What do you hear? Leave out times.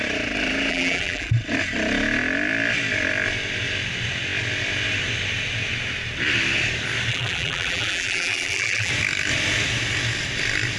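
Dirt bike engine pulling away and running up through the gears, its pitch rising and dropping back at each shift, with wind rushing over a helmet-mounted microphone.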